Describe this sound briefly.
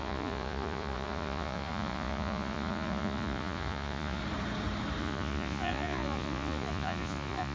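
Heavy truck's diesel engine pulling a long trailer up a hill, a steady drone.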